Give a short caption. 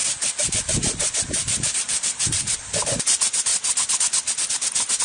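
A gravity-feed paint spray gun hissing steadily as compressed air sprays paint, with a fast flutter in the hiss.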